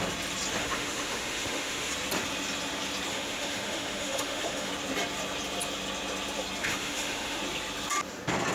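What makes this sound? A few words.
knocks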